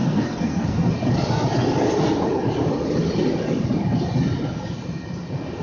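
Empty flatcars of a freight train rolling past, their steel wheels running over the rails in a steady, loud noise.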